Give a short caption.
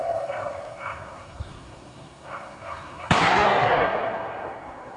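A pack of beagles baying in full cry as they run a rabbit.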